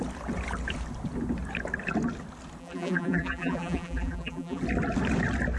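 Water sloshing and splashing around a small boat under way, swelling unevenly about once a second over a steady low rumble, with scattered small splashes.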